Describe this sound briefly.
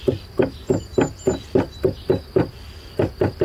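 Crickets or other insects make a steady high-pitched drone throughout, with scattered light clicks.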